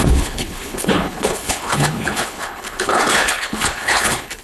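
Cardboard rustling and scraping with a few light knocks of hard plastic as a DeWalt DCCS670 battery chainsaw is lifted out of its box and set down on a wooden workbench.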